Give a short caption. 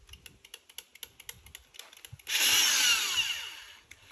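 Corded drill with a paddle mixer stirring a bucket of tiling mortar, its motor whine wavering in pitch as the paddle loads. It runs in three short spurts, with one sharp knock between them.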